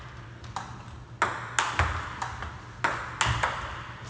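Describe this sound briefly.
Multi-ball table tennis drill.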